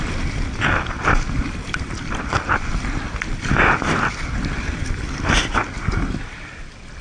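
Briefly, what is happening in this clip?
Sea kayak paddle strokes splashing through choppy water, with water slapping against the hull and a few sharp knocks.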